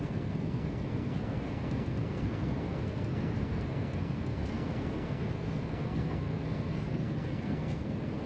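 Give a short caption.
Steady, loud cabin rumble of a Boeing 787-8 Dreamliner in descent, engine and airflow noise heard from inside the cabin over the wing.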